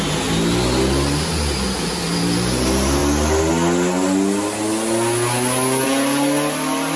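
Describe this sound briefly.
Honda Civic FN2 Type R's 2.0-litre four-cylinder engine making a rolling-road power run. After a few short rises in revs.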